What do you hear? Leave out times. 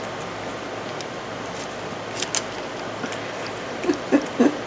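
Cat scooping milk from a plastic cup with its paw and licking it off.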